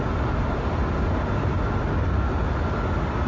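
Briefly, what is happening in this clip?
Sapporo Namboku Line 5000-series subway train running, heard from inside the car: a steady rubber-tyred rumble.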